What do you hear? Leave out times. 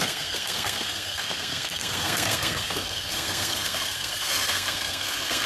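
Insects chirring steadily in a high, even drone, with irregular rustling and handling noises now and then.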